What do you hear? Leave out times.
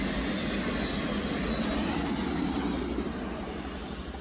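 Freight train of autorack cars rolling past, a steady rumble of wheels on rail.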